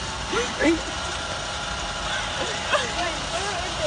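Short bursts of laughter and indistinct voices from a few people over a steady low rumble.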